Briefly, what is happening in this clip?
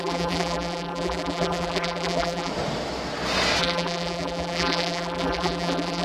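Screw continuous carbonization furnace plant running: a steady, loud machine rumble and hiss.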